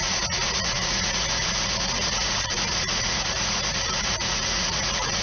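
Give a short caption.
Milling machine cutting a slot with a half-inch end mill, its motor humming steadily under the loud, even hiss of the mist coolant spraying the cut, with a few faint ticks.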